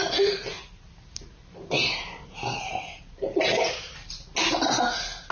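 A child coughing in about six short, separate fits spread over a few seconds.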